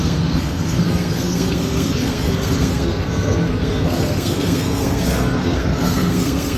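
Steady low background hum with faint bird chirps now and then.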